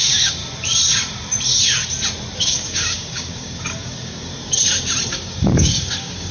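Juvenile long-tailed macaque giving short, shrill screams that fall in pitch, roughly once a second: the protest calls of a youngster being refused milk by its mother. A dull thump about five seconds in.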